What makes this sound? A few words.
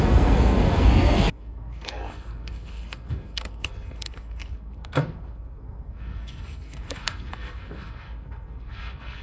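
street noise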